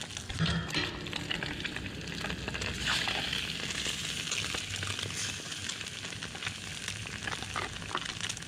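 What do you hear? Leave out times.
Eggs frying in butter in a small aluminium pan on a propane camp stove, sizzling with a steady crackle of small pops.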